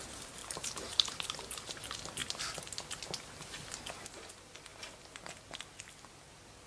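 Pekingese puppy licking a Churu lickable treat and smacking its lips: quick wet tongue clicks and smacks, thickest over the first few seconds, with one sharp smack about a second in, thinning out toward the end.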